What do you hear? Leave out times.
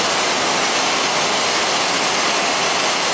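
Steady, unbroken noise of poultry slaughter-line machinery running, with no distinct strokes or rhythm.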